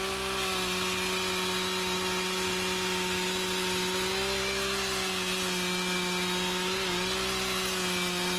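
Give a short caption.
Chainsaw held at full throttle, cutting steadily through mahogany wood. Its engine note stays even.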